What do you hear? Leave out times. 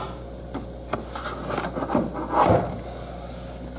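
Clicks and knocks as a De'Longhi Nespresso capsule machine is handled and its brew button pressed.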